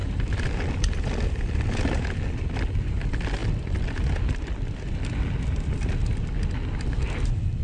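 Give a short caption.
Wind rumbling over the microphone of a camera on a mountain bike's handlebars, with tyre noise on a dirt trail and frequent short clacks and rattles as the bike runs over bumps.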